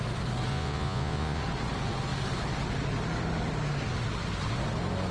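Can-Am ATV engine running hard at high revs, its pitch wavering up and down, with the tyres spinning and churning mud: the quad is stuck in a mud hole and being worked to climb out, without getting free.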